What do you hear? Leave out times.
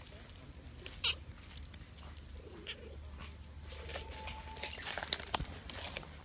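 A stray cat gives a few short meows, with faint rustles and clicks of dry leaves around it.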